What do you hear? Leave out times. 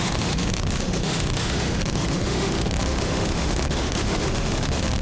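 Go-kart engine running at racing speed, loud and close on the onboard microphone, its revs rising and falling through the corners.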